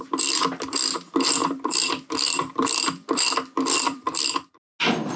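Hand ratchet wrench clicking in repeated back-and-forth strokes, about two a second, as a fastener on a motorcycle front wheel hub is run down. The clicking stops near the end, and a steady hiss of different background noise follows.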